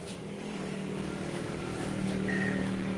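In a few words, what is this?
engine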